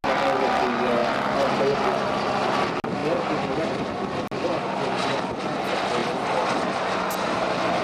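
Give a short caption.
Westland Wasp HAS1 helicopter flying a display, its turboshaft engine and rotor running steadily overhead.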